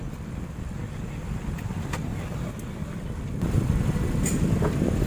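Steady low background rumble with a few faint light clicks, growing louder about three and a half seconds in, and a short thump near the end.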